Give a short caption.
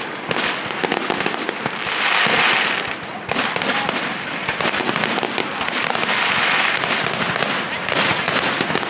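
Fireworks display: a dense, continuous run of rapid bangs and crackles.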